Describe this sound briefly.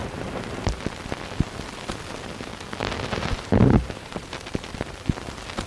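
Crackle of an old film soundtrack.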